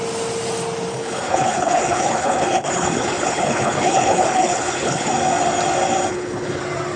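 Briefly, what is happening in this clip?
Vertical lathe turning a grey cast iron V-belt pulley: the machine's steady hum under the rasping hiss of the cutting tool shaving the cast iron. The sound shifts abruptly several times.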